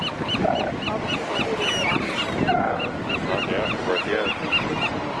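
Gulls calling in a rapid run of short high notes, about four a second, stopping about three and a half seconds in, over the steady wash of surf.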